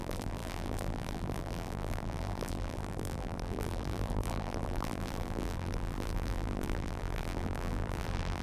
Katedra, Bialystok, Poland - Sunday celebrations
województwo podlaskie, Polska, European Union, 14 April 2013